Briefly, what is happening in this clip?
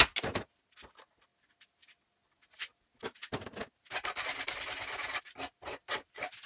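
Hand hacksaw cutting a steel bar clamped in a bench vise: bursts of sawing.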